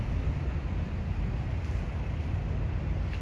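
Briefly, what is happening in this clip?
City street traffic noise: a steady low rumble of road vehicles idling and moving in a queue, with a few faint clicks.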